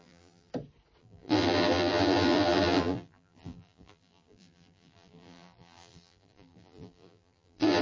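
Electric sewing machine stitching a seam in stop-start runs: it runs steadily for about a second and a half, stops, and starts again near the end. In the pause there are faint clicks and rustles of the fabric being repositioned.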